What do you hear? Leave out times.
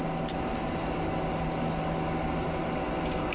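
Cabin noise of a Boeing 737-700 taxiing after landing: the steady hum of its CFM56-7B jet engines at idle, with a few held tones and a handful of faint ticks.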